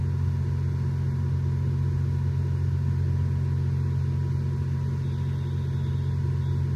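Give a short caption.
Twilight Express Mizukaze (KiHa 87 series hybrid train) standing at the platform, its diesel generator engines idling with a steady, even drone that never revs up.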